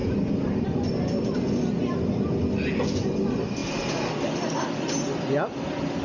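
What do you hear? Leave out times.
Motion-simulator ride cabin tilting its seated riders onto their backs into the vertical launch position, with a steady low mechanical rumble and hum. Faint voices come and go over it.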